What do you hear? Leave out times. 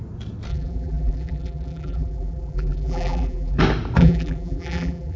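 Handling noises: scattered sharp knocks and clicks of small plastic fans and bases being set down and moved on a table, mixed with scraping, sliding swishes of a cardboard box being handled and opened.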